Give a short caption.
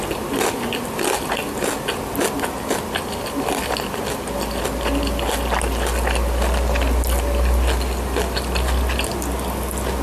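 Close-miked mukbang eating: chewing with crisp, crunchy bites of a meal of rice, fried salted fish, crispy tofu and raw herbs eaten by hand.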